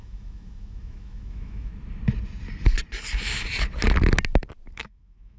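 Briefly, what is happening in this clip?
Low wind and rolling rumble on the camera microphone while riding a OneWheel XR+ electric board.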